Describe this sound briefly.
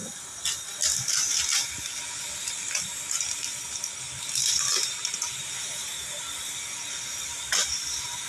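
Semur sauce simmering in a wok with a faint, steady sizzle.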